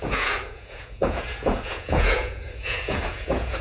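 Feet thudding softly on a carpeted floor as two people do repeated jump squats: pogo hops, then a hop out wide into a squat. Two sharp exhales are heard among the landings.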